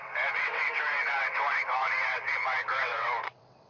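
Speech over a two-way railroad radio: a thin, narrow-band voice transmission that stops about three and a half seconds in.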